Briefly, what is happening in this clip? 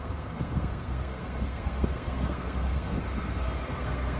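CrossCountry Voyager diesel multiple unit arriving slowly: a steady low rumble from its Cummins underfloor diesel engines.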